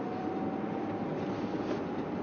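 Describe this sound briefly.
Car driving on snow-covered streets: steady tyre and road noise.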